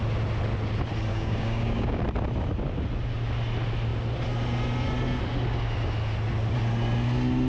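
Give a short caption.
Kawasaki Versys 1000 SE's inline-four engine heard on board while riding, its pitch rising under throttle and dropping back at each gear change and roll-off. A steady rush of wind and road noise runs under it.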